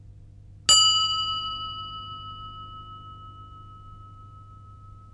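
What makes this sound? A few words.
chime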